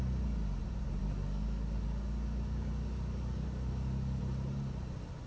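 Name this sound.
jeep engine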